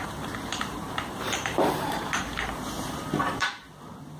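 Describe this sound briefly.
Scattered light metallic clicks and taps of a hex key working the saddle clamp bolts on a bicycle seatpost.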